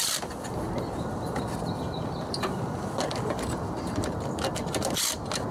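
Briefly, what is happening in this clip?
Ridgid cordless driver spinning out engine-cover bolts through a socket extension.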